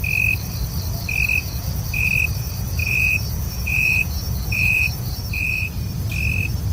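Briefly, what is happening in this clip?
Insects calling in a forest.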